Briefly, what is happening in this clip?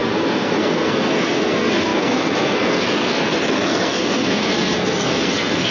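Ocean surf washing over rocks, a steady rushing that slowly builds.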